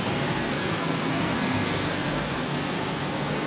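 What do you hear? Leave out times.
Heavy rain pouring steadily, a dense even hiss.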